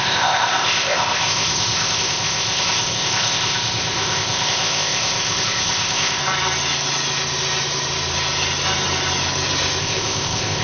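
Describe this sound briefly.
Pressure washer turbo lance jet blasting moss and grime off block paving: a steady, hard water hiss against the blocks.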